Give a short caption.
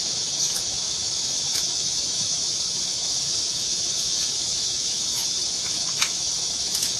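Scattered small metal clicks and taps of hand tools on the parts of a Honda GX35 four-stroke trimmer engine being assembled, over a steady high hiss.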